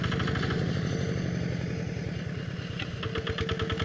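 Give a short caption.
Homemade tractor's engine running under way, a steady, rapid chugging.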